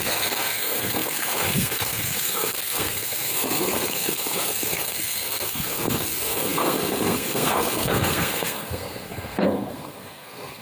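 Burger patties sizzling on a gas grill, with a few light clicks. About nine and a half seconds in there is a single loud clunk as the grill lid is shut, and the sizzle drops away.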